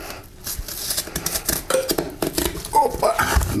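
A knife cutting along the back of a large grass carp, with irregular crisp clicks and crunches as the blade slices through the scaled skin and flesh and over the rib bones.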